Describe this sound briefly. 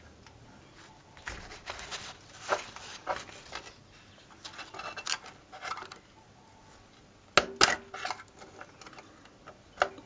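Rusty steel roller chain on an old Suffolk Super Punch mower's sprocket drive being worked by hand and with a thin pin: irregular metallic clinks, rattles and sharp taps.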